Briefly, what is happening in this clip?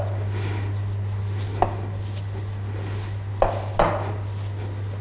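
Hands kneading and squeezing crumbly shortbread dough in a glass mixing bowl, with a handful of sharp knocks against the glass.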